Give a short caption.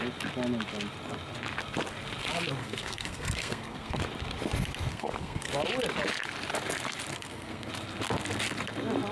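Men talking in low voices, not close to the microphone, with scattered sharp clicks and knocks throughout.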